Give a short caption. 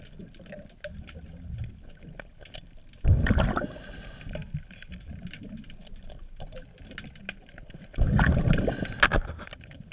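Scuba diver breathing through a regulator underwater.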